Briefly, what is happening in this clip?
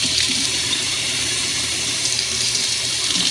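Tap water running into a sink and splashing over fingers and a small metal vape-tank part being rinsed under the stream.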